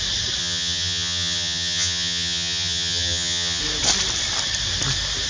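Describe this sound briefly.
Steady, unbroken insect chorus: a shrill drone at several high pitches, with a few faint ticks here and there.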